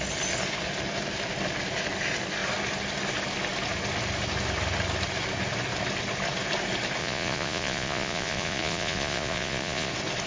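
Patin fish fillets simmering in ginger-scallion sauce in a wok: a steady sizzling, bubbling hiss.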